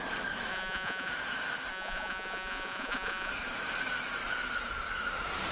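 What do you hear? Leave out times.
Shinkansen bullet trains passing at speed: a 700 series Rail Star runs by with a steady rushing noise and a high whine that slowly falls in pitch.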